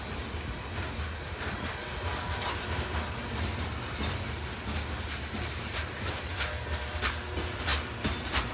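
Freight train covered hopper cars rolling past close by: a steady low rumble of steel wheels on rail. From about halfway through, sharp clicks of wheels passing over rail joints come more and more often.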